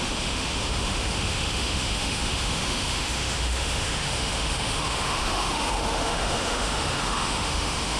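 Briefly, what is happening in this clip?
City street traffic: a steady wash of engine and tyre noise from passing vehicles.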